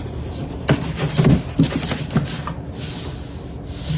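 A few sharp taps and clicks of painting supplies being handled, the loudest about one and a half seconds in, then soft brush strokes rubbing across the painting surface near the end.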